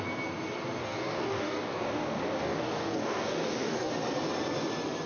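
Aircraft flying overhead: steady engine noise that grows louder toward the middle and then fades, with a faint high whine slowly falling in pitch.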